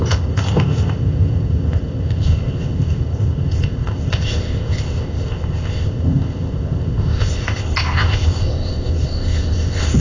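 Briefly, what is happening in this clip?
Hands handling a Xiaomi Grooming Kit Pro trimmer: soft rubbing of fingers on its plastic body with a few sharp clicks spread out, over a faint steady low hum. The trimmer is not running.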